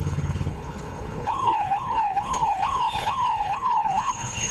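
A siren in street traffic, wailing up and down about twice a second for roughly three seconds from about one and a half seconds in, each cycle a quick rise and a slower fall. Before it, a vehicle engine rumbles low.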